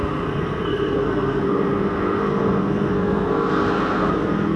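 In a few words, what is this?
motorcycle engine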